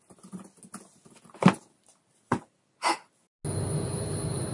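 Short calls from a pet animal, three of them, the first the loudest, after a couple of seconds of faint small sounds. About three seconds in, a steady hiss with a thin high tone takes over.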